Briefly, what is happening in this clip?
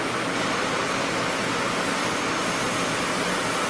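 CNC router spindle running with a small cutter milling Ren foam on a C.R. Onsrud F98HM25 5-axis hybrid mill: a steady whooshing hiss.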